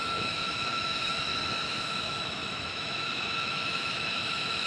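B-2 Spirit's General Electric F118 turbofan engines running on the ground: a steady jet whine with several high tones over a constant rushing noise.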